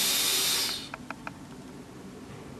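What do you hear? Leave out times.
A big draw on a Smok Vape Pen 22.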